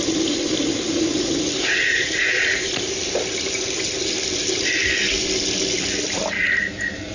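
Water running from a tap into a bathroom sink, a steady rush that drops off about six and a half seconds in.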